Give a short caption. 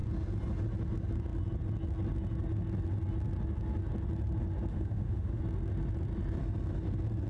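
A steady low rumble with a faint held hum above it, unchanging in level.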